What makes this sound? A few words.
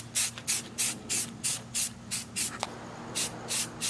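spray paint can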